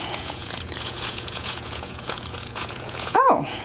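Tissue paper rustling and crinkling as it is unfolded by hand. Near the end comes a single short, high call that rises and falls, the loudest sound here.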